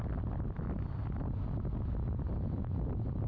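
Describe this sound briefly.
Loud, steady wind buffeting on the microphone of a moving vehicle, with the rumble of the ride underneath.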